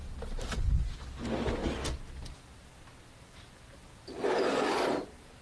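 Workshop handling sounds: a rolling tool chest's drawer rumbles shut with a thump and a sharp click. Near the end there is a noisy scrape lasting about a second.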